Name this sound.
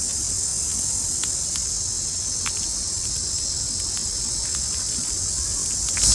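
insects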